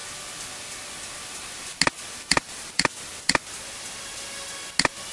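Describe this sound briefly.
Computer mouse button clicking.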